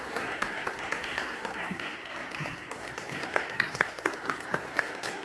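Audience applauding. The crowd's clapping thins after a couple of seconds while one person nearby keeps clapping loudly, about four claps a second.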